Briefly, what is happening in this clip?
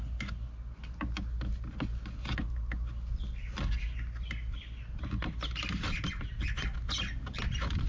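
Scattered clicks and knocks of a screwdriver and cotter pin puller prying at the plastic shifter trim plate, popping it off its retaining tabs. Birds chirp in the background.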